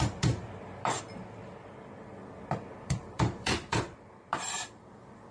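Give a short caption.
Kitchen knife chopping garlic cloves on a wooden cutting board.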